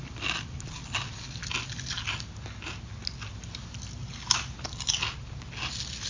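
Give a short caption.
A man chewing and crunching Quest protein chips close to the microphone: irregular crisp crunches between quieter chewing.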